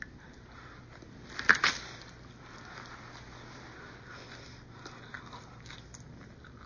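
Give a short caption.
A person biting and chewing crisp lettuce leaves: irregular wet crunches.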